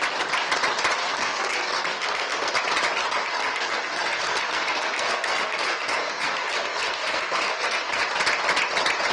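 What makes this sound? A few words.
applause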